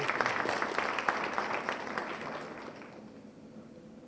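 An audience applauding, which fades away over about three seconds.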